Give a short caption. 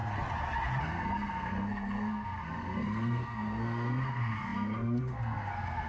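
Automatic Nissan 350Z's V6 engine revving up and down over and over as the car drifts through a figure eight and donut, with tyres squealing and skidding on the pavement, heard from inside the cabin.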